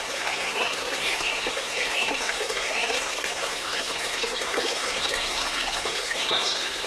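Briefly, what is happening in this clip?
Waterfall cascading over mossy rock ledges with a steady rushing of water, and songbirds chirping over it in several bursts of short, high notes.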